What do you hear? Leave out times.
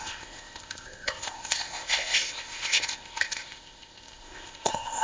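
Steel ladle scraping and clinking against an iron kadai while small dried fish are stirred and roasted in it over a wood fire, many strokes in a row, the pan ringing with a clear tone after many of them.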